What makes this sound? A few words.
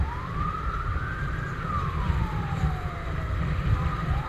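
siren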